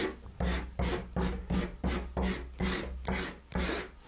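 Soft pastel stick scraping over pastel paper in a run of about ten quick, even strokes, as colour is rubbed in to block in the drawing.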